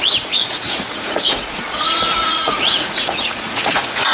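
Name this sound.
farm animal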